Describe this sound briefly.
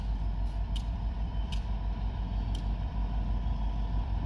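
EMD SD40 locomotive's turbocharged V16 diesel working under load as it pulls a freight train slowly over a crossing: a deep steady drone with a steady whine on top.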